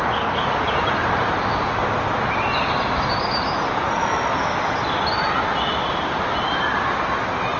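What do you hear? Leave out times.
Birds chirping and calling, many short high notes scattered throughout, over a steady background hiss of outdoor ambience.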